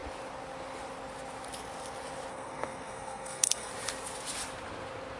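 Action camera being handled and turned: two sharp clicks about three and a half seconds in, then a few lighter clicks and rustles, over a faint steady hum.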